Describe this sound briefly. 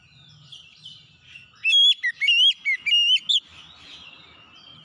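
Oriental magpie-robin singing.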